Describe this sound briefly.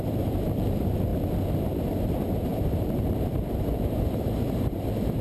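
Wind rushing over the microphone of a motorcycle at steady road speed, a dense low rumble, with the steady drone of a BMW R1200R's boxer twin engine underneath.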